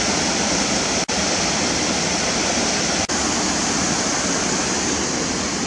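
Waterfall: a steady rush of fast-falling water, broken twice by a momentary dropout, about one and three seconds in.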